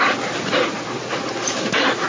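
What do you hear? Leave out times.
A dog panting in short, irregular bursts.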